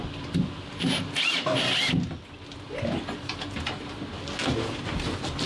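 Cordless drill run in a few short spins, its motor whining up and down, among clicks and knocks of the drill and fittings being handled.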